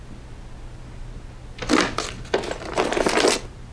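Loose metal coins clinking and rattling in two short bursts, the second longer and busier, with several sharp clinks near its end.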